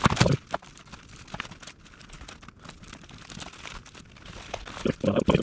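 Rustling and scuffing of a fabric dump pouch and belt webbing being handled as a strap is threaded through the battle belt's MOLLE loops, louder near the start and again near the end.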